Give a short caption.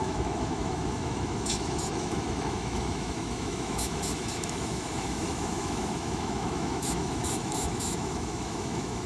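Steady city street noise, a low traffic rumble.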